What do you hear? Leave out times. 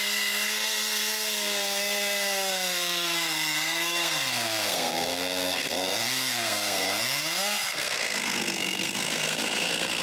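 Stihl two-stroke chainsaw cross-cutting a log. The engine pitch sags again and again as the chain bogs down in the wood and rises between cuts.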